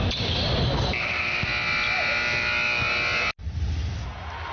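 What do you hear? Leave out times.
Basketballs bouncing on a hardwood gym floor, with voices echoing around a large hall.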